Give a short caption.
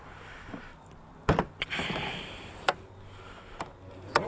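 Hard plastic storage box on a Can-Am Ryker Sport being handled and shut, with several sharp clicks and snaps.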